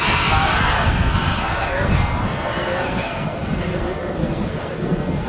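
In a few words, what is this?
jet turbine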